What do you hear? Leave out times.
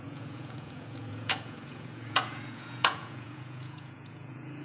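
Sledgehammer blows on a steel wedge set in a log to split firewood.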